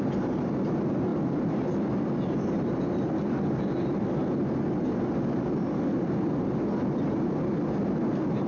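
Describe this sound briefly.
Steady cabin noise inside a Boeing 737 airliner in flight: an even, low rush of jet engines and airflow that does not change.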